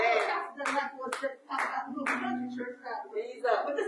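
A few sharp hand claps, about two a second, over voices.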